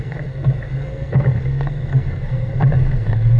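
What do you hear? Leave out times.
Car engine and tyre noise heard inside the cabin while driving on a snowy road.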